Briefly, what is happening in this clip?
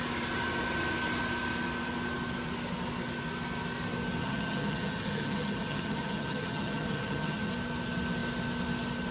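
Electric blower motor running steadily with a constant hum and whine, forcing roaster exhaust through ducting into a bubbling water tank.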